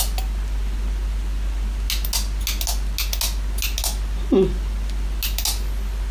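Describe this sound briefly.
A Mercedes-Benz pen clicking as it is handled: about a dozen short, sharp clicks, often in pairs, as its parts are worked.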